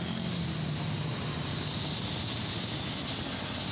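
Wind rushing over the microphone with the drone of a motorcycle engine underneath, heard while riding along a street; a steady, even noise.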